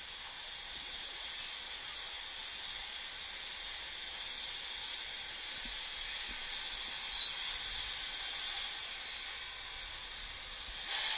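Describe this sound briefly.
High-speed dental handpiece whining over a steady spray hiss, its pitch dipping and rising again and again as the chamfer bur bites into the tooth and lets off, cutting down the tooth for a crown preparation.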